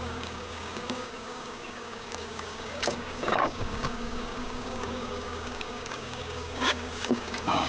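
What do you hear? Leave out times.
A swarm of honeybees buzzing steadily around an open hive, a continuous droning hum. A few short knocks break through it.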